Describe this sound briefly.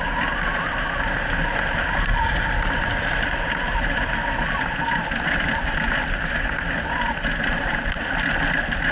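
Dryland dog-sled rig rolling along a dirt track behind a four-dog husky team: a steady rolling, rattling noise with scattered sharp clicks from the rig.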